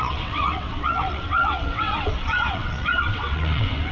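Indian peafowl calling: a quick run of short rising-and-falling calls, several a second, that stops a little before the end. A low rumble runs underneath.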